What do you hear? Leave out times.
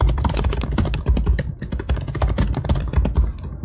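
Typing on a computer keyboard: long runs of quick keystrokes with a few brief pauses between bursts.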